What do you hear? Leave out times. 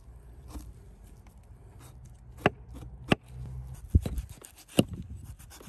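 Knife cutting and scraping meat off a raw cow head.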